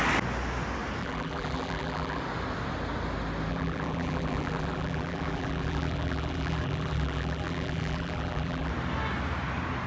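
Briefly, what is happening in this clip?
City street traffic.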